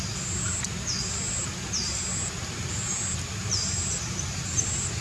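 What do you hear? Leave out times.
Outdoor ambience.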